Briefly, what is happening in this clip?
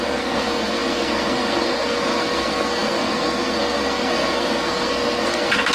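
Steady whirring hum of a small electric fan.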